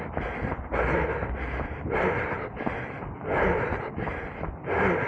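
A runner breathing hard and fast, with a heavy gasping breath about every second and a quarter and smaller ones between. One sharp thump comes near the end.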